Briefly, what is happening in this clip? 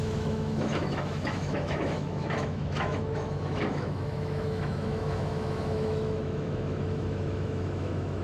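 Amphibious excavator's diesel engine running steadily, with a hydraulic whine that comes and goes. Several stretches of metallic clanking and rattling come from the pontoon tracks and arm as the machine moves and works.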